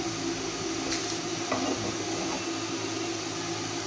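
Ghee sizzling faintly in a nonstick frying pan on the burner as a silicone spatula spreads it, over a steady low hum, with a couple of light spatula taps between one and two seconds in.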